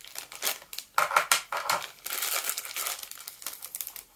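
Thin clear plastic bag crinkling in irregular crackles as red multimeter test leads are pulled out of it.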